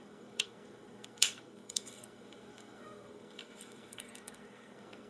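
A few light clicks and ticks of a small screwdriver blade against a circuit board and the toroid coil's wire, the sharpest about a second in, over a steady low hum.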